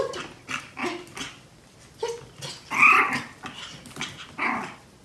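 Pomeranian puppy yapping and growling in play, a series of short, high-pitched yaps and growls with brief pauses between them.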